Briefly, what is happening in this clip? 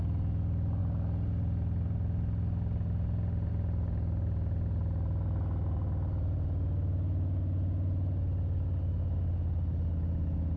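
Harley-Davidson Street Bob 114's Milwaukee-Eight 114 V-twin engine and exhaust running at a steady speed.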